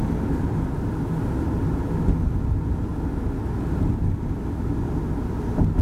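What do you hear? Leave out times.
Road noise inside a moving car: a steady low rumble of engine and tyres, with occasional creaks and short clicks from the cabin.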